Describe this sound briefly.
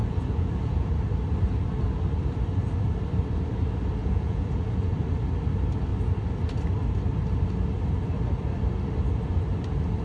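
Steady cabin noise of an Airbus A319 airliner in flight, heard inside the cabin by a window over the wing: an even, low rumble of the jet engines and rushing air.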